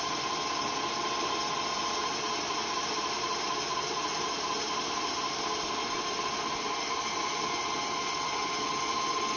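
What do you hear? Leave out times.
Small CNC metal lathe running a turning cycle.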